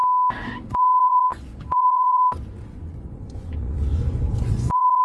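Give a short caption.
Censor bleep.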